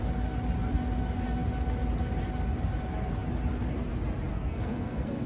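Steady low rumble of a moving vehicle, with a faint steady hum over it.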